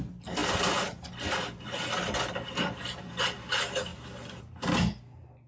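An insulated yellow hot wire being pulled out through the conduit from an outlet box, its insulation rasping and rubbing along the conduit in a series of uneven pulls, with a louder scrape about four and a half seconds in.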